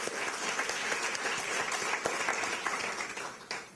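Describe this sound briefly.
An audience applauding.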